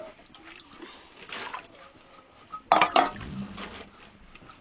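Water splashing and dripping in small, irregular bits as boiled eggs are handled in water for peeling, with a sharper clatter about three seconds in.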